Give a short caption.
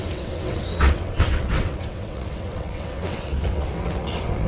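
Solaris Urbino 12 III city bus heard from inside, near the front, while driving: steady engine and road rumble that cuts in after a moment of silence.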